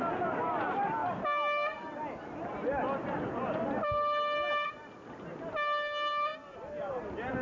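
Three blasts of a race committee's horn sounding a general recall at a sailing race start. The first is short, about one and a half seconds in, and the other two are longer, each lasting under a second. Men talk underneath.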